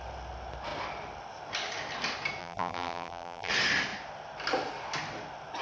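Plastic toy vehicles being slid across and set down on a tabletop: a series of short scrapes and light knocks, the longest scrape about three and a half seconds in.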